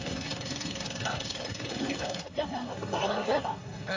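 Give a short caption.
A vehicle engine idling with a fast, even throb under the voices of a crowd.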